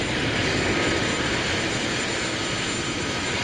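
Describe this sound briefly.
Boeing Chinook HC4 twin-rotor helicopter running on the ground.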